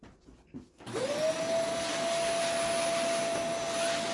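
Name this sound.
vacuum cleaner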